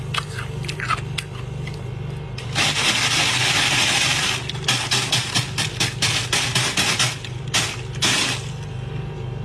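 Fingers scraping and crunching thick, flaky frost on the inside of a freezer. There are scattered light crackles at first, a long continuous scrape about two and a half seconds in, then a quick run of crunchy scratches, about three a second, over a steady low hum.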